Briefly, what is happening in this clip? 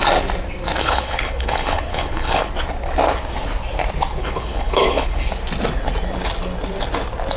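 Close-up chewing and biting of crisp fried fritters with rice: a run of irregular small crunches and wet mouth clicks.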